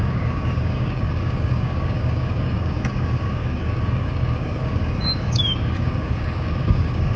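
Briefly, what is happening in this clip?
Steady low rumble of a car's engine running, even throughout.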